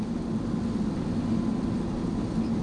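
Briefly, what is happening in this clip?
Airbus A380 cabin noise on descent, heard from inside the cabin: a steady low rumble of the engines and airflow.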